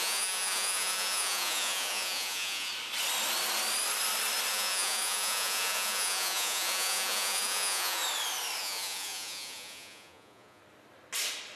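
Corded electric drill driving a 2½-inch self-drilling screw into galvanized C-section steel: a loud motor whine over a grinding noise. The whine's pitch sags and recovers as the bit bites, eases off briefly about three seconds in, and winds down near ten seconds. A short burst of sound follows near the end.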